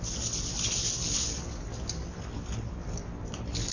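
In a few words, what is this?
leaf rustling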